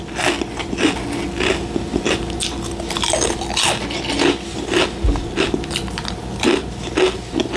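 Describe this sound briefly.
A person biting and chewing crunchy snack crackers close to the microphone: a dense, irregular run of crisp crunches, some much louder than others.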